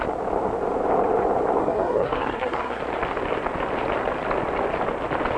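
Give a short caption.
Rain pattering and splashing on pavement: a dense, crackly patter of many small drops, heard through a worn 16mm film soundtrack.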